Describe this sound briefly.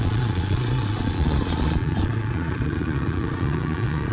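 Honda Fourtrax 300 ATV's single-cylinder four-stroke engine running steadily.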